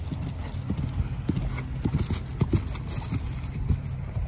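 Horse's hoofbeats thudding dully on grass turf as it canters past under a rider, in an uneven run of footfalls.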